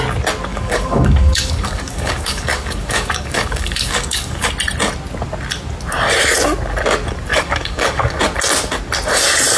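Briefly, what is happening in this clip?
Close-up eating of black bean sauce noodles: loud, short slurps as strands of noodles are sucked in, repeating at irregular intervals, with quieter wet chewing between.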